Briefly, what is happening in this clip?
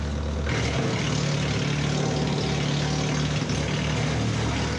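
BECO wood chipper driven off a Kubota B2601 compact tractor, running with a steady hum.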